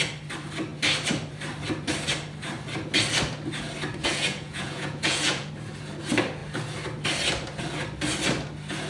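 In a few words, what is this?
hand plane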